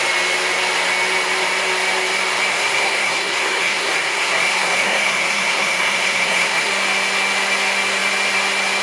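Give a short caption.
A roughly 30-year-old countertop blender running steadily, puréeing tomato, onion and V8 juice. Its whine climbs slightly in pitch as it runs.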